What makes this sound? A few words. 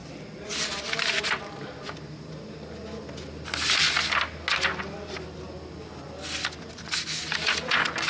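book pages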